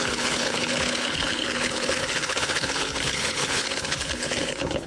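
Electric hand mixer running steadily, its beaters churning sugar and coconut oil in a bowl. The motor cuts off near the end.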